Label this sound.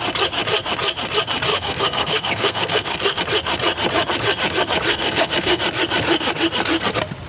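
hand saw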